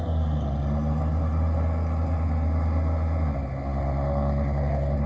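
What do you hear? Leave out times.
Rally car engine running while parked.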